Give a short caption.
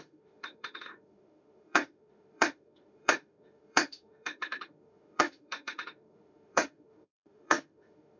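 Blacksmith's hammer striking red-hot steel on an anvil while forging a chisel.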